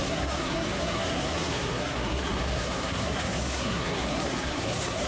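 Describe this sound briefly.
Steady low rumble of a ferry's diesel engine, with a faint wavering hum and a few light clicks.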